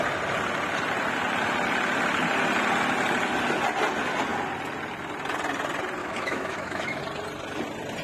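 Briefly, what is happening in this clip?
Diesel engines of a JCB 3DX backhoe loader and farm tractors running steadily.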